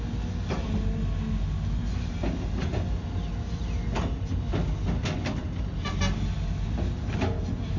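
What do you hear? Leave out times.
Sany SY215C crawler excavator's diesel engine running steadily, with repeated sharp metallic clanks and knocks from the bucket and its linkage as it scrapes and trims the dirt slope.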